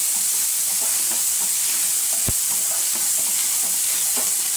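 Ginger and green chillies sizzling in hot oil in a frying pan, with a spatula stirring and scraping through them. One sharp knock about two and a half seconds in.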